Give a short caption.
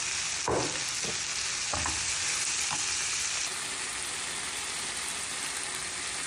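Diced onion, tomato and pepper sizzling steadily in a frying pan, with a few sharp knocks of a utensil against the pan.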